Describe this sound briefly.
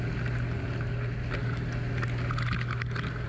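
Dishwasher's wash pump running with a steady low hum while water from the spray arms spatters and sprays against the racks, tub walls and camera, heard from inside the tub.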